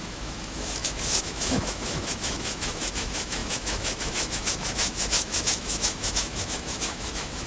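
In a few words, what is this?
scalp scratching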